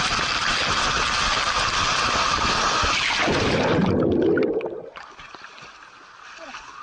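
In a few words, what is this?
waterslide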